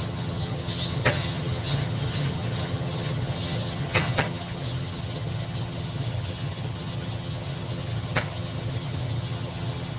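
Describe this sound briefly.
Strip of 800-grit abrasive pulled rapidly back and forth around the steel crankpin journal of a 10 HP Briggs & Stratton crankshaft.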